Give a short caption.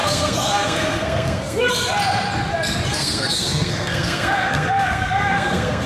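Basketball game sounds in a large gym: the ball bouncing on the court amid many overlapping voices of players and spectators calling out.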